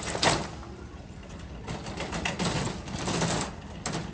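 Loaded shopping cart rolling over pavement, its wheels and wire basket rattling, with a loud jolt about half a second in and a longer run of rattling in the middle.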